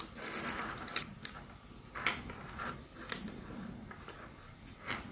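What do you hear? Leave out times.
Small gold-coloured neodymium magnet balls clicking and snapping against each other as a chain of them is handled and folded into a flat sheet on a tabletop: irregular sharp clicks, with a couple of longer rattling runs.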